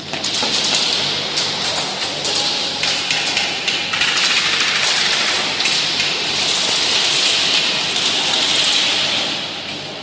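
Airsoft guns firing in rapid bursts during a game, a dense, fast patter of clicks that starts about half a second in and keeps going.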